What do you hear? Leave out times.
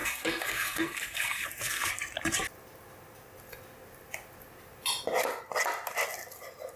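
A spoon stirring thick mashed potatoes in a stainless steel saucepan.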